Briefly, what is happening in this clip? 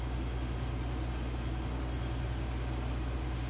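Steady low drone of the engine-driven pumps of a sand-unloading dredger running continuously, with water from a jet hose hissing into wet sand.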